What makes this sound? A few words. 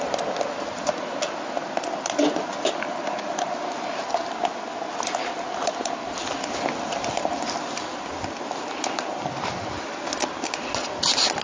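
campfire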